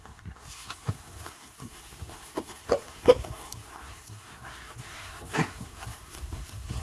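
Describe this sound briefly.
A towel rubbing over a car's painted door panel as dried polish is wiped off, a soft irregular rubbing with scattered clicks and knocks.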